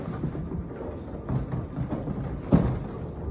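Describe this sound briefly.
Steady bowling-alley rumble.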